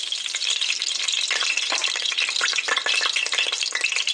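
Cooking oil sizzling and crackling in a preheated stainless steel pot just after being poured in, with many small sharp pops that come thicker from about one and a half seconds in.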